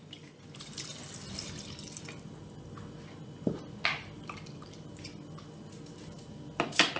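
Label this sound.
pouring water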